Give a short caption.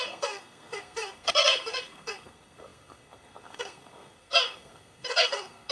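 Rubber spider dog toy squeaking under a French bulldog's chewing.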